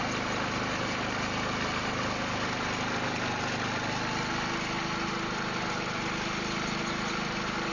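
Predator 3500 inverter generator's 212cc single-cylinder engine running steadily, throttled down, during its break-in run; a higher tone in the hum grows stronger about halfway through.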